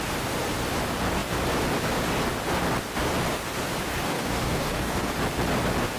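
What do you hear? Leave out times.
Loud steady rushing noise of air over a camera on board a Multiplex EasyStar 2 RC plane in flight, with a low steady drone underneath from its electric motor and propeller.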